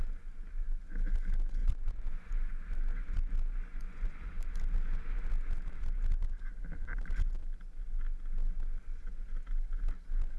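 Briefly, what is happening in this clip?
Wind buffeting a GoPro's microphone during a fast downhill mountain-bike run, with the rattle and knocks of the bike and its tyres on a rough dirt trail.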